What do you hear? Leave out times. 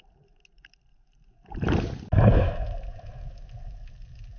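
Underwater ambience.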